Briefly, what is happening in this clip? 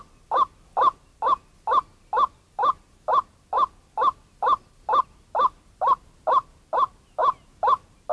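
White-breasted waterhen (wak-wak) calls.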